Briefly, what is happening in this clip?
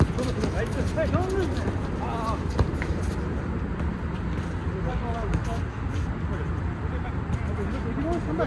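Futsal game.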